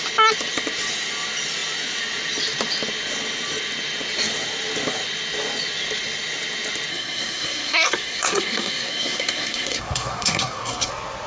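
Small electric precision screwdriver whirring in short bursts while screws are driven out of a quadcopter frame. There are two brief whines near the start. About two-thirds through comes a longer whine that rises and falls in pitch, followed by a few quick pulses.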